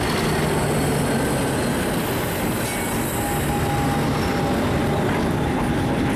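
Two Class 50 diesel locomotives, 50008 and 50015, passing close by as they pull a train away under power. Their English Electric 16-cylinder engines run with steady, dense noise over the sound of wheels on rail. A thin steady high tone joins a little past halfway as the locomotives and the first coaches go by.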